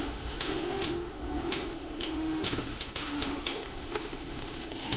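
Two Beyblade Burst spinning tops battling in a clear plastic stadium: about a dozen sharp plastic clacks as they strike each other and the wall, several in quick succession near the middle and a fast cluster near the end, over a faint steady whir of the spinning tops.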